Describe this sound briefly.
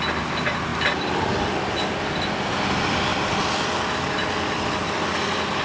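An engine running steadily.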